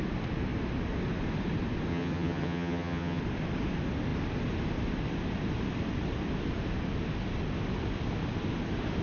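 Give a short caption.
Water pouring over a low weir and churning into whitewater below it.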